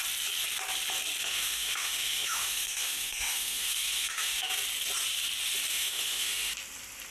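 Metal spatula stirring and scraping Indian gooseberries (amla) frying in hot oil with coarse chilli-spice powder in a pan: a steady sizzle with frequent short clicks and scrapes of the spatula on the pan. The sound drops quieter about a second before the end.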